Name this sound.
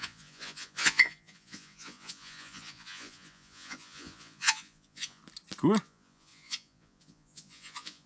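wood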